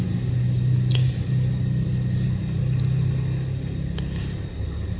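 A steady low hum, with three faint clicks of a pen working on paper.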